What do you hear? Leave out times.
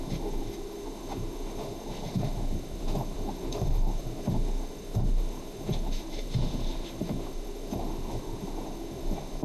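Muffled knocks, bumps and water slapping against a fishing kayak's hull while a fish is fought and reeled in.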